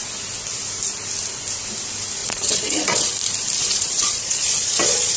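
Onions, green chillies and dry ground spices sizzling in oil in a non-stick kadhai, with a spatula scraping through them and a few sharp taps against the pan as the masala is stirred in and briefly roasted.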